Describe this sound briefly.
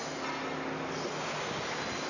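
Forrest Model 480i horizontal band saw running with a steady motor hum while its blade slices through a large block of foam, a loud dense hiss that drops out briefly a few times.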